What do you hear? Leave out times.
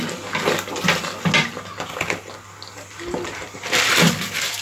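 Wooden spoon stirring and scraping in a large stainless steel pot as washed rice is mixed into tomato stew for jollof rice, with irregular knocks against the pot and bursts of scraping.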